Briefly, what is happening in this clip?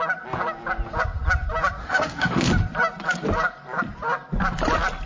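Geese honking: a long, rapid run of short repeated calls.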